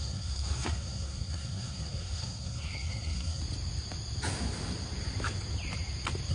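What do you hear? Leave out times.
Steady high-pitched insect chorus over a low rumble, broken by four short sharp clicks.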